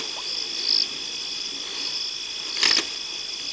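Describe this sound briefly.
Night insect chorus: crickets trilling steadily.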